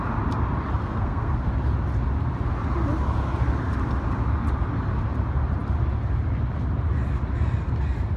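Steady city street noise: traffic on the road below, with a low, fluctuating wind rumble on the microphone.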